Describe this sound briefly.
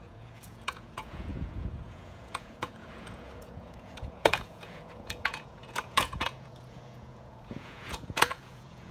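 Kick scooter clattering on a concrete sidewalk: irregular sharp clacks and knocks.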